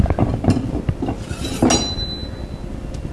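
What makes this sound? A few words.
frying pan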